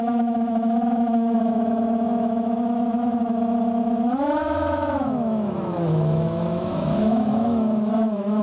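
Racing quadcopter's Cobra 2206 2100kv brushless motors and 5-inch propellers whining in fast low flight. The pitch holds steady, rises with a burst of throttle about four and a half seconds in, then drops and wavers before climbing again near the end.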